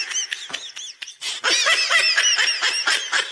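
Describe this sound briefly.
Rapid, high-pitched giggling laughter: a quick run of short laughs.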